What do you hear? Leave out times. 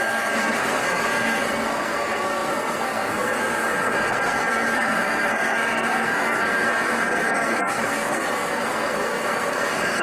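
A few light handling clicks.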